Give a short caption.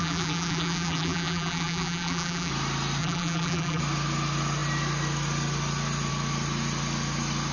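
Engine of a Wood-Mizer portable band sawmill running steadily while the band blade cuts lengthwise through a small pine log, squaring a face 90 degrees to the first flat.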